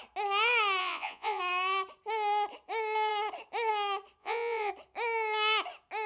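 A newborn baby crying: about nine wails in quick succession, each rising and then falling in pitch. The crying cuts off abruptly near the end.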